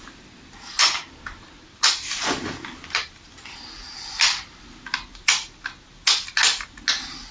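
About ten sharp, irregularly spaced clicks and short ticks from a remote-controlled self-balancing toy robot being driven with its handheld remote.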